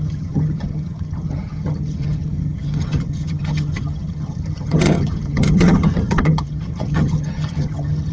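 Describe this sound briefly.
Outboard motor idling at slow-trolling speed, a steady low drone.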